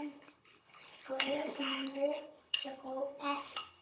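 A metal fork scraping and clinking against a china bowl in short repeated strokes as the last of the rice is scooped up.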